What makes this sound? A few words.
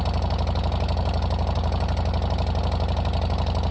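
motorcycle engine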